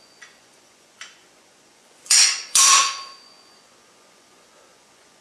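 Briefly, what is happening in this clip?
Hammer blows on a hand chisel held against a flat mild-steel bar on the anvil, cutting a divot in the bandsaw-cut end to make a smooth transition.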